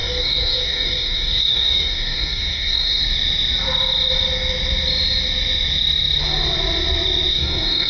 Soundscapes > Nature
Crickets & Creepy Dogs Howling at Night
Sounds of Crickets at night, along with dogs making creepy howling, barking sounds in the distance. Recorded with a ZOOM H6 and a Sennheiser MKE 600 Shotgun Microphone. Go Create!!!
dogs, creepy, eerie, scary, crickets, night, horror, howling, spooky